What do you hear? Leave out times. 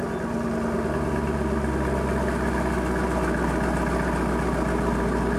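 Chevrolet Camaro engine idling steadily right after being started.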